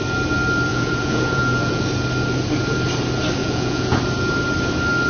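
Oryx GT5-2030Li-2.2 ATC CNC router running as its gantry travels along the table: a steady hum with a thin high whine held at one pitch, and a single click about three and a half seconds in.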